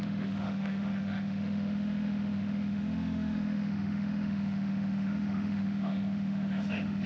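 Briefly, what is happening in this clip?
Porsche 911 GT3 RS flat-six engine running steadily close by, holding one even pitch. Faint voices come through behind it late on.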